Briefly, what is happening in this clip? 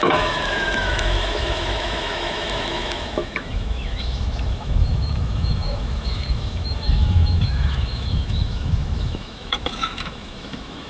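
Farmyard poultry calling in the background, with a few sharp clicks scattered through.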